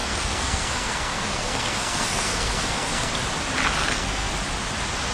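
Steady rushing noise of wind buffeting the microphone, with a heavy low rumble. About three and a half seconds in there is a faint splash as a magnet on a rope is pulled up out of canal water.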